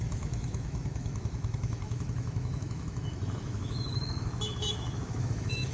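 Street traffic: motorcycle and car engines running in a steady low rumble, with short high-pitched horn toots about four and a half and five and a half seconds in.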